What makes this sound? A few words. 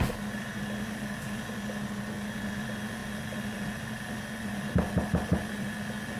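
utensil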